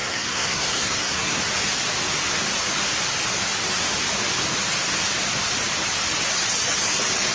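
A steady, even hiss, with a little crackling near the end.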